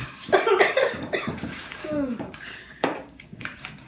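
Coughing in several short bursts, mixed with brief voiced exclamations.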